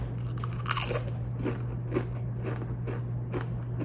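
A person eating a Doritos tortilla chip: a sharper bite-crunch about a second in, then chewing crunches at roughly two a second.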